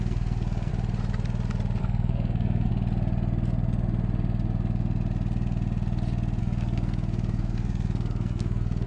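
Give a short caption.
Onan 5500-watt RV generator, its engine running on a newly fitted carburetor, with a steady, even drone: running nice and smooth. The sound grows a little fainter over the last part.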